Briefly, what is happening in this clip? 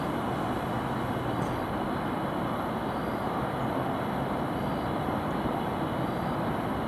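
Distant town and traffic hum: an even, steady wash of noise with faint high steady tones above it, and no single vehicle or train standing out.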